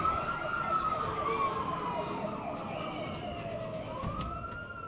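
Wailing emergency siren: two long wails, each rising quickly and then falling slowly, growing fainter toward the end.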